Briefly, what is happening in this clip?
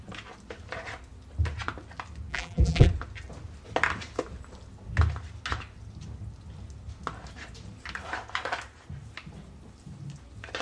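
Seasoned raw lamb chops being mixed by hand in a bowl: irregular soft thunks and clicks of handling.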